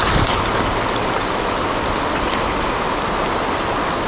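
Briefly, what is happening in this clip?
Steady rush of river water with wind rumbling on the microphone, broken by a few brief knocks.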